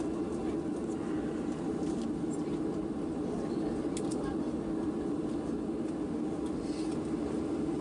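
Steady cabin drone heard from a window seat inside a Boeing 737-700 as it moves slowly on the ground, even in level throughout.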